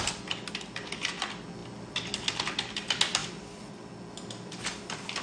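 Computer keyboard typing in three quick runs of keystrokes separated by short pauses.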